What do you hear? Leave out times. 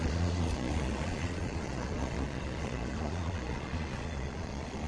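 Double-stack intermodal freight train's container well cars rolling past: a steady rumble of steel wheels on the rails.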